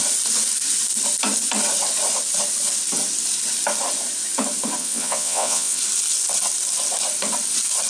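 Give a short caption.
Minced garlic sizzling in a little oil in a non-stick frying pan, stirred with a wooden spatula that scrapes and taps against the pan with frequent short clicks. The sizzle is a steady hiss that eases slightly as the garlic begins to turn golden.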